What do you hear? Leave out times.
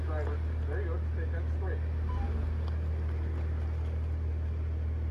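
Jeep Wrangler JL engine running with a steady, unchanging low drone as the Jeep crawls slowly through mud, with indistinct voices now and then.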